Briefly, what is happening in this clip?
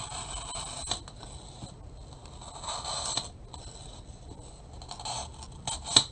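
Plastic-wrapped dry floral foam brick handled and slid over a cutting mat.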